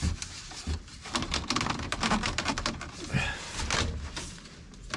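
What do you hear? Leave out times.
Irregular knocks, clicks and scraping of plastic drain-vent pipe pieces and elbow fittings being handled and pushed together in a dry fit.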